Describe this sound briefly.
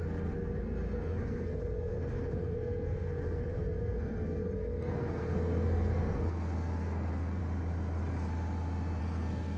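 Tractor engine running steadily under load while powering an International small square baler that is picking up and baling grass hay.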